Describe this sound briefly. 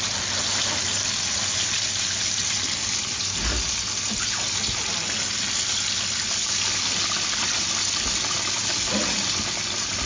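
Breaded fish frying in hot oil in a skillet: a steady sizzle with faint crackles throughout.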